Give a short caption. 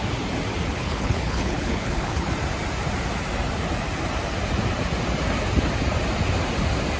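Rushing whitewater of the Merced River's rapids and of Vernal Fall crashing into its spray, a loud, steady rush of water.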